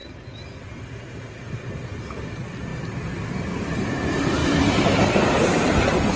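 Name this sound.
steam train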